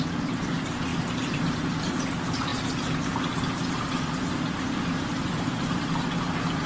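Water pouring from a stainless-steel jug into a refrigerator door's water-dispenser tank, a faint steady trickle with a few small drips, over a steady low hum.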